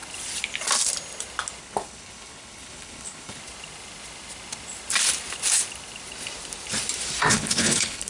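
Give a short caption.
Scattered clicks and light metallic knocks from hands handling brake parts: a copper grease tube, a caliper bolt and the brake caliper.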